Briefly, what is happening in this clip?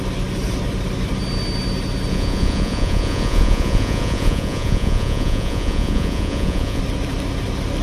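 Dump truck's diesel engine idling steadily at low rpm just after starting.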